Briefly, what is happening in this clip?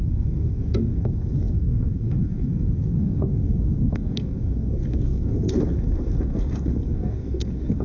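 Wind buffeting the camera microphone on open water: a loud, steady low rumble, with scattered light clicks and knocks.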